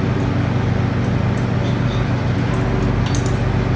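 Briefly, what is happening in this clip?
Small stainless steel sheet-metal pieces clinking lightly as they are handled.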